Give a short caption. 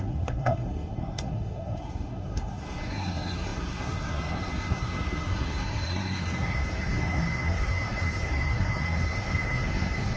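Steinel heat gun running steadily, its fan blowing hot air.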